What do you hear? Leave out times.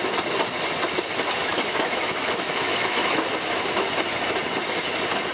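Narrow-gauge diesel locomotive running along the track: steady engine and wheel-on-rail noise, heard from on board.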